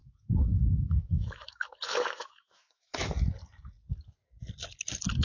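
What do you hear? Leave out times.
Shells crunching and scraping with water squishing and dripping as blue mussels and oysters are gathered by hand from shallow seawater. Irregular clusters of crackly clicks alternate with bursts of low rumble on the microphone.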